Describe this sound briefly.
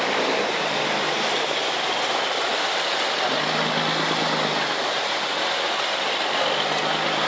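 Loud, steady rushing noise of a pilot boat underway close alongside a large ship: the boat's engines running, with water rushing past the hulls and wind on the microphone.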